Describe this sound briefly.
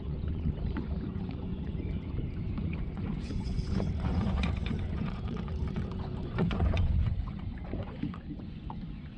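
Small fishing boat on the water.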